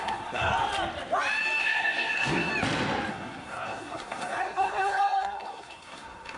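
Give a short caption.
Several protesters shouting and yelling long, high calls.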